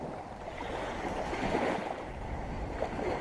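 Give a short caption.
Water washing and sloshing in shallow surf, swelling and easing a couple of times.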